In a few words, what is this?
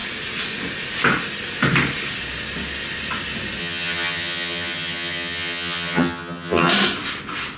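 kettle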